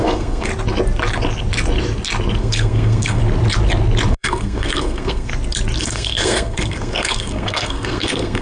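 Close-up eating sounds of fish curry and rice eaten by hand: chewing with many quick, wet mouth clicks. The sound drops out for a moment about halfway through.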